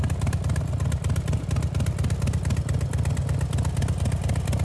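Harley-Davidson Dyna Wide Glide's air-cooled V-twin engine idling steadily, a fast run of even pulses.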